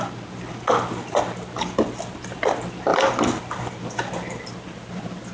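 Green slime worked between the hands, squeezed and stretched, giving a run of short wet clicks and pops between about a half and three and a half seconds in.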